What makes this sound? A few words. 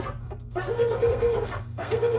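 stepper motor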